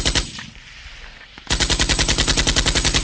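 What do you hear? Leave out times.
Rapid automatic gunfire in repeated bursts.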